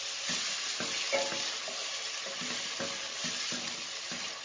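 Freshly added sliced onions sizzling in hot oil in a stainless steel pot, stirred with a spatula that scrapes the pot in short strokes about twice a second over a steady hiss.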